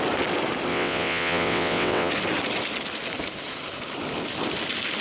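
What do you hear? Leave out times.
Mountain bike tyres rolling over a gravel dirt road: a steady gritty hiss that swells and fades, with a few sharp clicks.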